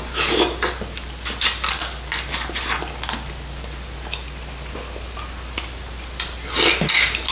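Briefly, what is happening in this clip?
Cooked blue crab shell crackling and snapping as the meat is picked out by hand, with chewing.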